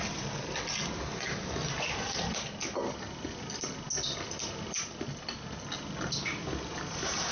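Close-up eating sounds: long pasta strands being slurped off a fork, then chewed, with many small scattered wet clicks and smacks of the mouth.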